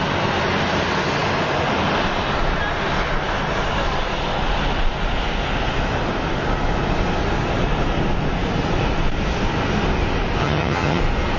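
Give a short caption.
Jet airliner engines running at taxi power: a steady rush over a deep rumble.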